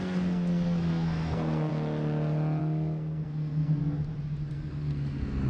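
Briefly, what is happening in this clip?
Ford Escort Mk1 rally car's four-cylinder engine being driven hard, its pitch climbing under acceleration and dropping through gear changes and lifts for corners, again and again.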